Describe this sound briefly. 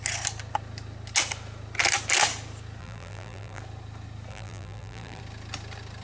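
Shotgun shells being pushed into the loading port of a Huğlu Veyron semi-automatic shotgun.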